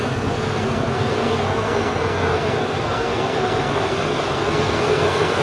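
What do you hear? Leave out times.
A pack of FASTRAK crate late model race cars running flat out around a dirt oval, their crate V8 engines blending into one steady, continuous din.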